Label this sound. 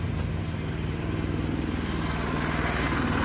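engine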